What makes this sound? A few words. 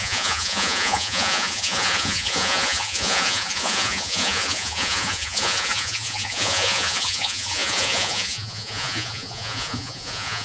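water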